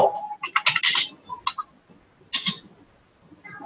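A few keystrokes on a computer keyboard, typing a short word: a quick cluster of taps about a second in, then two more and a last pair near the three-quarter mark.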